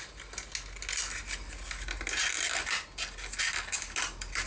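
Cardstock rustling and crackling as a small paper gift box is folded and pressed together by hand, with scattered light clicks and snaps of the card.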